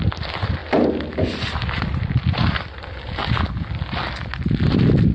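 Footsteps crunching on gravel, an irregular run of steps as someone walks along.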